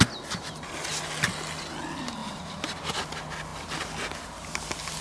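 Handling noises of a clear plastic bucket being set upside down over a firecracker on sand: one sharp knock under half a second in, then scattered light clicks and scrapes. A steady low hum sits underneath.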